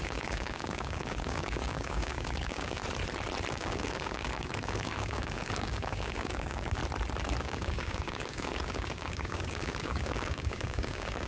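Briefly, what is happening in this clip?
Steady rain pattering, heard as an even hiss of many fine drops, over a low rumble.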